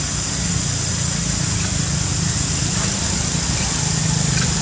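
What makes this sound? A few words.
engine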